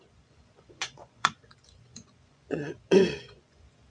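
Metal forks click against a bowl twice. About three seconds in comes a short throaty sound from the eater, the loudest thing heard.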